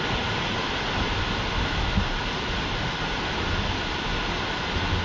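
Steady rush of a waterfall, an even noise of falling water with no letup, and a single brief low thump about two seconds in.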